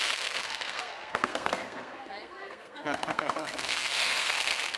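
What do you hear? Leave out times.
Aerial fireworks going off overhead.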